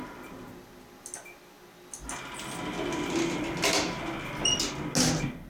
Sound effects > Other mechanisms, engines, machines
Old elevator door opens and closes twice.
The door of and old 80´s Otis elevator opens and closes twice.
door, opening, elevator, closing